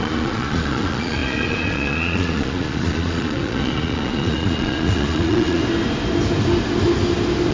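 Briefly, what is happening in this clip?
Electric commuter train pulling out of the station platform and gathering speed past the listener.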